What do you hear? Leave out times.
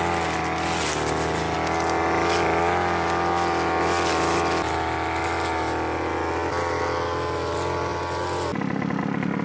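Backpack two-stroke brush cutter running steadily while cutting weeds, its engine pitch wavering slightly as the line meets the growth.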